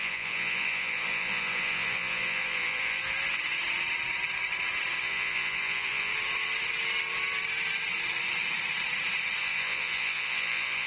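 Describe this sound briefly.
Onboard sound of a 2007 Honda CBR600RR's inline-four engine at racing speed, its pitch rising and falling with throttle and gear changes.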